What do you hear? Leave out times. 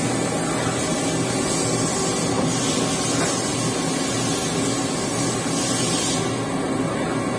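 Nakamura-Tome TMC-15 CNC turning center running.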